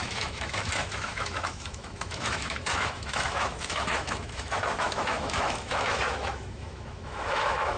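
Thin plastic reflector sheet from an LED TV backlight crinkling and crackling as it is handled and pulled off the panel, with a longer rustle near the end.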